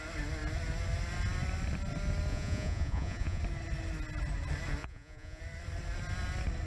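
Racing kart engine at high revs, heard from the onboard camera: its pitch climbs for about three seconds, drops sharply about five seconds in as the throttle is lifted, then climbs again. Low wind rush on the microphone throughout.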